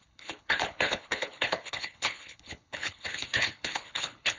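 A deck of oracle cards being shuffled by hand: quick flicks and slaps of card stock in short irregular runs with brief pauses.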